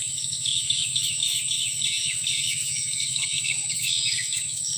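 Steady high-pitched chirring of an insect chorus, with a faint even low hum beneath it.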